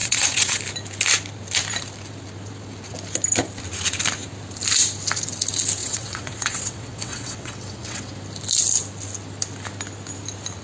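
Crisp honey-glazed fried pastry (cartellate) cracking and crackling as it is broken apart by hand, a run of small snaps with one louder crack about halfway through and another near the end.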